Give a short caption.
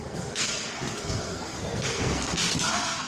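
Kendo bout: bamboo shinai clashing and striking, bare feet stamping on a wooden floor, and the fighters' shouts. Several sharp hits.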